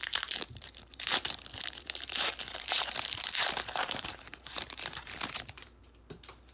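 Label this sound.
card pack wrapper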